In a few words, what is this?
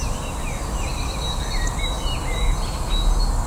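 birds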